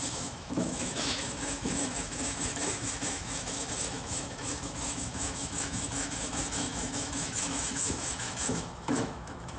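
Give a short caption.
Hand sanding with 220-grit sandpaper on a foam sanding block, scuffing the perimeter of the tailgate's window frame to key it for pinch weld primer. It is a steady, rapid scratchy rubbing.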